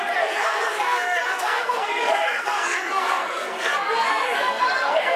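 Crowd of spectators shouting and talking over one another, many voices at once, steady throughout.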